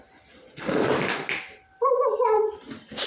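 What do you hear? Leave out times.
Dog-like whimpering and whining made by a person in a dog fursuit: a run of rising and falling whines, a sharp click, a papery rustle.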